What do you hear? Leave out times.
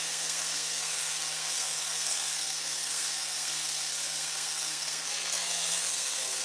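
Electric angle grinder with a flap disc running continuously, grinding steel tubing with a steady motor hum over a dense hiss. The pitch shifts slightly now and then as it is worked along the metal.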